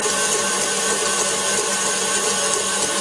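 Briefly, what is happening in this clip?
Electric stand mixer running steadily, its wire whisk whipping egg whites into meringue in a stainless steel bowl: an even motor whine over a hiss.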